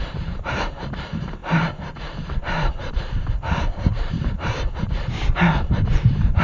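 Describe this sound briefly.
A runner breathing hard.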